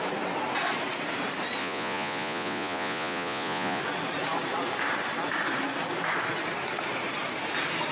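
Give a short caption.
Insects droning in a steady high-pitched chorus.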